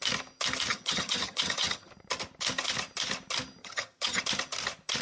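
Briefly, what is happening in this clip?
Typewriter keys clacking in fast runs of strokes.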